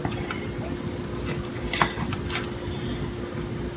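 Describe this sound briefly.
Kitchen knife slicing slowly through raw pork shoulder on a plastic cutting board: faint wet, squishy cutting sounds.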